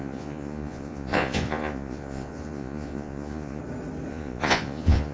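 Hands shaping dough balls on a stone countertop, with a few sharp knocks and clinks against the counter about a second in and near the end, followed by a heavier low thump.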